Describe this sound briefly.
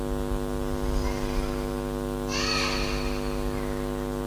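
Steady electrical mains hum from the microphone and sound system.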